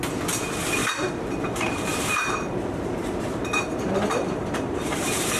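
Green glass soju bottles clinking against each other and the shelf as they are taken out of a drinks fridge: five or six sharp clinks with a short ringing tone, spread across the few seconds.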